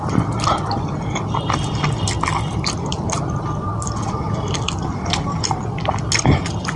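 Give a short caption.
Close-up eating sounds: a man chewing and biting on a piece of curried fish with bones, with sharp crunches and wet mouth clicks scattered throughout.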